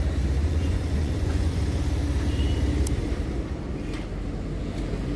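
Motorcycle engine running at low speed with a pulsing low rumble that eases off a little past halfway, with a couple of faint clicks.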